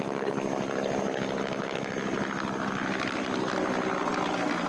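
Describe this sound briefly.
Bell AH-1S Cobra attack helicopter flying low past, its two-blade main rotor beating rapidly over the steady run of its turbine.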